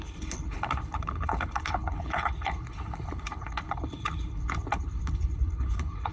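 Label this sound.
solenoid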